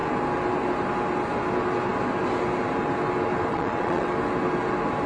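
Large CW61125B heavy-duty lathe running: a steady mechanical hum and whir with a few faint steady tones in it.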